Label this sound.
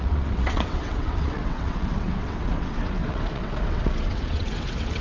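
salt shaker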